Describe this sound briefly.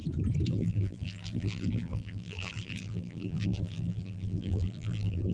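Gusty wind rumbling on the microphone over water lapping against a rocky riverbank.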